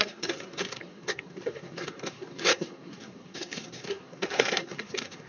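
A run of irregular light knocks and clicks, as of tools or small hard objects being handled, with the sharpest knock about two and a half seconds in.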